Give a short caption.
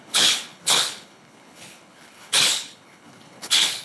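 Sharp, hissing breaths out through the teeth, one with each technique of a taekwondo pattern done at full speed.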